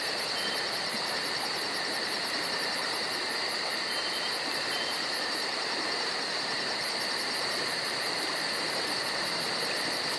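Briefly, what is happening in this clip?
Insects chirping.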